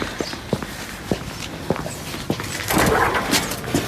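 Footsteps on stone paving slabs, a series of sharp steps about half a second apart, with a louder rustling burst about three seconds in.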